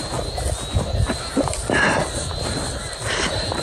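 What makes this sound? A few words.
footsteps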